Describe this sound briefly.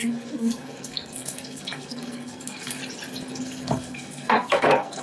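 Kitchen work.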